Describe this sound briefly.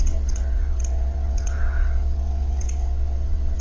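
Several faint computer mouse clicks, scattered irregularly, over a steady low electrical hum.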